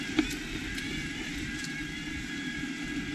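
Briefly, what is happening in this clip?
Electric mountain bike riding uphill: a steady drive-motor whine over tyre rolling noise on tarmac.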